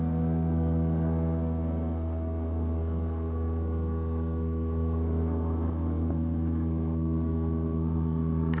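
A flushed toilet's plumbing droning loudly: a steady low hum of several deep tones held together, like a ship's horn.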